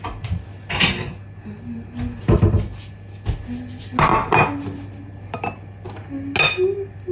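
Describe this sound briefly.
A spatula knocking and scraping against a frying pan of salmon fillets: half a dozen separate clatters and clinks.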